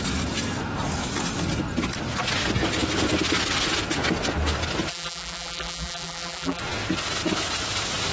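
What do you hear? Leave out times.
A rag rubbing over a faceted wooden bowl as dark finish is wiped on by gloved hands: a steady scuffing hiss scattered with small clicks.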